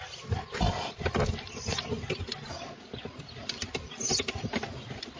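Scattered small clicks and knocks of hands working a wing-nut terminal adapter on a car battery post, with two louder knocks about a second in.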